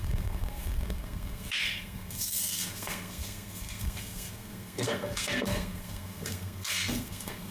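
A few light knocks and clatters of sewing tools being set down and picked up on a wooden table: a plastic French curve, a disc of tailor's chalk and scissors. A steady low hum runs underneath.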